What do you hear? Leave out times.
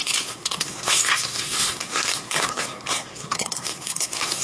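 Red-handled steel scissors snipping through a paper activity sheet in short, irregular cuts, following a zig-zag line, with the paper rustling as it is turned.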